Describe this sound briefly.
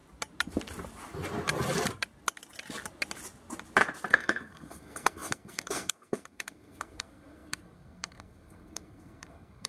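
German wirehaired pointer puppies scrambling on concrete after a rabbit-fur lure on a line.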